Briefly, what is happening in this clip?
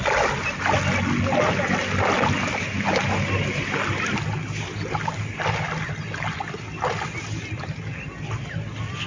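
Water sloshing and splashing with each stride of a person wading waist-deep.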